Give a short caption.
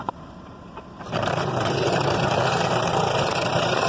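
Scroll saw with a number 7 blade cutting through thick, dense poplar: a continuous rasping buzz of the reciprocating blade chewing wood.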